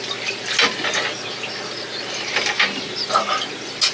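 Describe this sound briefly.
Gloved hands spiking and handling a freshly caught fish on a wet boat deck, the ikejime kill: irregular wet clicks, taps and drips.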